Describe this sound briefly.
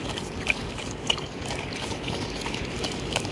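Several dogs lapping water from a plastic tub: a steady run of small wet clicks and splashes.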